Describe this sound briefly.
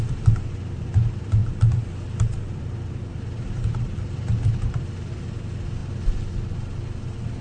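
Typing on a computer keyboard: scattered keystrokes in short irregular bursts, over a steady low electrical hum.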